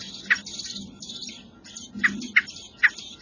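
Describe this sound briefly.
Common blackbird nestlings begging to be fed.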